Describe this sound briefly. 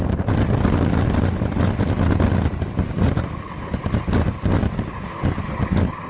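Wind rushing over the microphone of a bicycle-mounted action camera, with the bicycle's tyres rolling on pavement.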